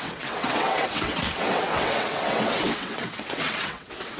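Handling of a cardboard shipping box and the inflatable air-column plastic packaging being slid out of it: continuous rustling, scraping and small crinkles, with a brief lull near the end.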